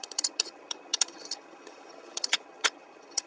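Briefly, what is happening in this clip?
Knife clicking against a glass dish while slicing raw beef kidneys into chunks: irregular sharp clicks, sometimes a few in quick succession, over a faint steady hum.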